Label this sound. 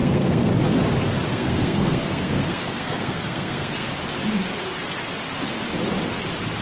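thunderstorm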